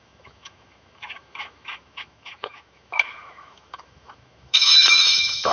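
Small metal clicks, about three a second, of a crescent wrench being worked on a threaded metal hose fitting, with one sharper click, then a loud high-pitched metallic screech lasting about a second near the end.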